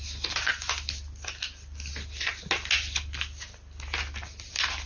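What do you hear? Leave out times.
Crinkling and rustling of a diamond painting canvas and its protective cover sheet as hands smooth it down and fold and roll the sheet back, in many short crackles. A steady low hum runs underneath.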